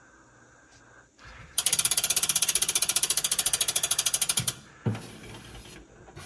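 Velomobile rear wheel's freehub ratcheting as the spun wheel freewheels: a fast, even run of pawl clicks that lasts about three seconds and stops suddenly, followed by a couple of dull thumps.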